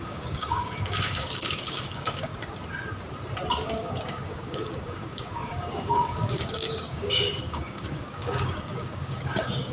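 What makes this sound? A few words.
clicks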